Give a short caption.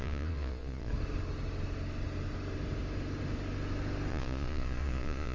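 2008 BMW R1200GS Adventure's boxer-twin engine running steadily on the move.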